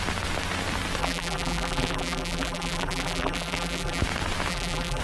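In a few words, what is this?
static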